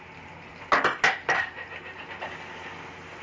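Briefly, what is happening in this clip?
Metal cookware clattering as sliced onions are tipped from a steel bowl into hot ghee in an aluminium pot.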